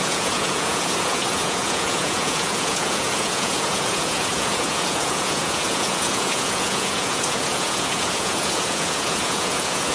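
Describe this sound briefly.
Heavy rain falling steadily on wet pavement and parked cars: an even hiss with scattered sharper drop splashes.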